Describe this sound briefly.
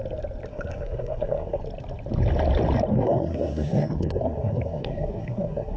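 Scuba diver breathing through a regulator underwater: a hiss of inhaling.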